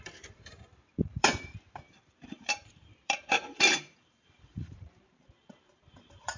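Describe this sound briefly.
Metal ladle clinking and scraping against an iron wok as chicken and fenugreek are stirred over a fire, with more sharp clinks of steel pots and utensils being handled.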